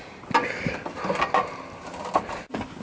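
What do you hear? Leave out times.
Scattered clanks and knocks of metal parts being handled on a portable bandsaw mill with its engine not running, as a sheet-metal blade wheel cover is taken off.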